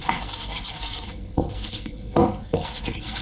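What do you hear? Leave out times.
A utensil stirring flour into yeasted water in a stainless steel bowl, mixing a bread sponge. Soft scraping is broken by irregular clinks of the utensil against the metal bowl.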